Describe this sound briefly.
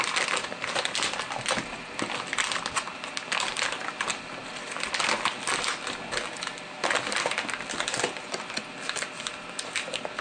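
Clear plastic bag crinkling and crackling in irregular bursts as hands tug and work it loose from a tight fit in the top of a 3D printer.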